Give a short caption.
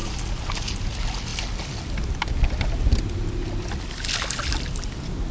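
A small bass being reeled in and swung aboard a bass boat.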